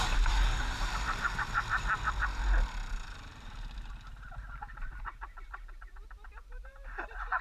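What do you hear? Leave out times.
Dirt bike engine running and revving hard on an off-road trail, heard from a helmet camera with heavy wind rumble on the microphone.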